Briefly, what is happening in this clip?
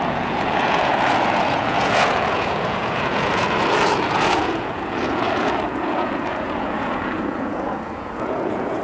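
Jet engine noise from two Mitsubishi F-2 fighters, each with a single afterburning turbofan, flying past overhead.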